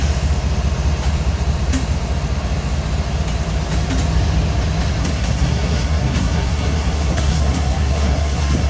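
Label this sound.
diesel locomotive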